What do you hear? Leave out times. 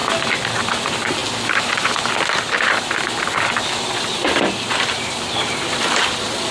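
Sliced beef and its jus sizzling on a hot steel flat-top griddle.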